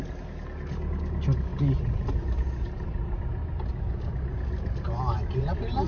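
Car running, heard from inside the cabin: a steady low rumble of engine and tyres as the car pulls away and drives on a dirt lane, after a brief loud thump right at the start.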